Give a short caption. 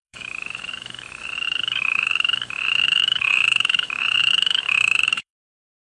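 A frog calling.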